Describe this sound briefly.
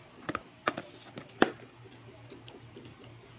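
Light clicks and taps of small pistol parts and a precision screwdriver being handled on a tabletop.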